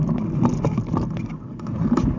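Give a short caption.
Mountain bike rolling over a dirt trail, heard through a camera mounted on the bike: a steady rumble of knobby tyres and vibration.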